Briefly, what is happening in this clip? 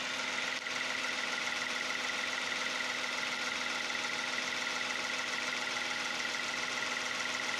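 Hyundai Genesis DH 3.3-litre V6 engine idling steadily with the bonnet open, running very quietly.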